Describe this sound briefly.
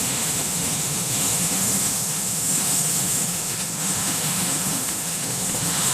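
Ground beef, still partly frozen, sizzling steadily in hot butter in a frying pan. A wooden spatula stirs and breaks up the meat, knocking sharply against the pan a few times.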